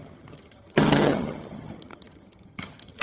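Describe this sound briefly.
Fireworks going off: a run of sharp bangs at uneven intervals, each trailing off with an echo.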